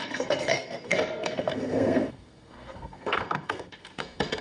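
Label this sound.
kitchen appliance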